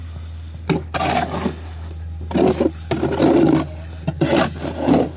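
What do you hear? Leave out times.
Irregular bouts of scraping and rough rubbing against a hard surface.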